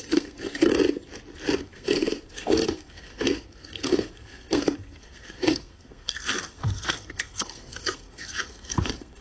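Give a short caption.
Hard clear ice being bitten and chewed: a fast, continuous run of sharp crunches and cracks.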